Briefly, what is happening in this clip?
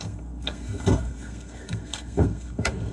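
Irregular small clicks, taps and rattles of hands and a screwdriver working at the dishwasher drain hose's connection to the plastic drain pipe under a sink.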